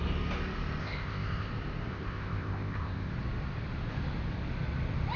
Dayong Rd., Yancheng Dist. - Dogs barking
Traffic Sound, Dogs barking, In the Square